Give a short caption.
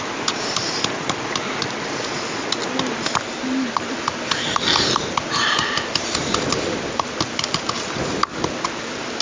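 Steady rushing of a river under a run of sharp clicks and taps.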